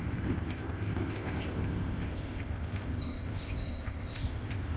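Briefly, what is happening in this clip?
Distant Class 37 diesel locomotive's English Electric V12 engine running light as it approaches slowly, a low steady rumble.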